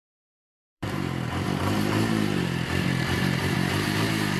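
Silence, then about a second in a motorcycle engine starts up loud, revving up and down again and again.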